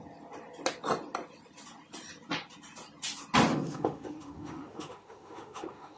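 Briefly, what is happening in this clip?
Handling noise of a white power cord being wired by hand: soft rustles of the plastic cable and scattered small clicks as the copper wire ends are twisted together.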